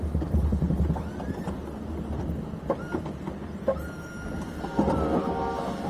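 Ford F350 pickup's engine running steadily as the plow truck manoeuvres, with a few short higher whines and clicks over the low rumble.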